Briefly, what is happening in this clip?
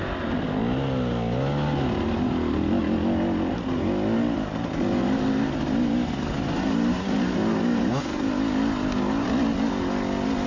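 KTM 300 EXC TBI two-stroke single-cylinder enduro engine being ridden, its revs rising and falling again and again as the throttle is worked.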